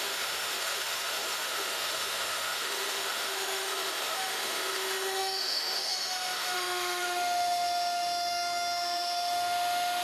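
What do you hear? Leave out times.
Porter-Cable plunge router running steadily while routing mortises in a clamped board.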